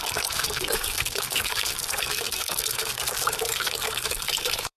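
A dense trickling, water-like crackle of many small clicks that cuts off abruptly near the end.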